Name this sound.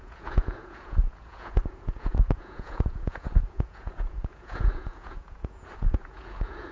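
footsteps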